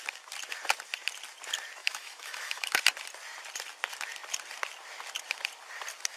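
Running footsteps and the rattle and knocking of gear picked up by a police body camera worn by the runner, with irregular rubbing and clicks on the microphone; the loudest knock comes about two and a half seconds in.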